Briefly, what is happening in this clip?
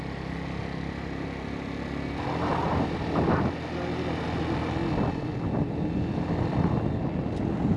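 Suzuki GN125's single-cylinder four-stroke engine running as the motorcycle is ridden, with rushing wind noise.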